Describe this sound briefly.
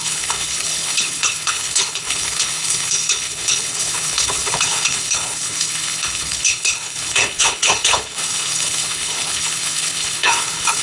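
Chicken and rice sizzling in a hot pan with a steady hiss while a utensil is stirred through it, clicking and scraping against the pan. The clicks come irregularly.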